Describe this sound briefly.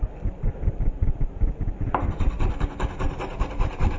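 A whole carrot, skin on, being grated on a fine metal hand grater: a steady run of quick scraping strokes.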